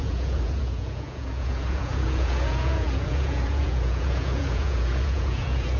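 Ferry's engine and propeller running under way with a steady low rumble, the churning wake hissing and wind blowing across the microphone.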